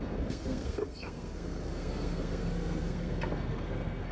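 Inside a moving city bus: a steady low rumble of engine and road noise, with a couple of sharp knocks and rattles about half a second in.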